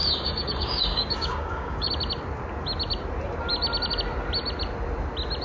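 Chicks peeping: thin, high-pitched falling peeps at first, then short quick runs of four to six peeps about once a second.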